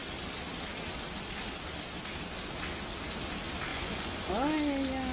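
Steady rain falling onto wet paving, an even hiss of many drops with no let-up.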